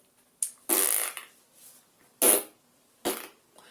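A woman's mouth noises: three short puffs of breath blown out through the lips, the longest and breathiest about a second in, then two shorter ones about two and a half and three and a quarter seconds in.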